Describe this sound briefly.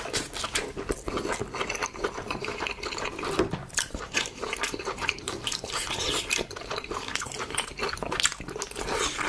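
Close-miked chewing and eating of soft king crab meat, full of small wet mouth clicks, with chopsticks and a spoon scraping and stirring crab meat in the crab shell.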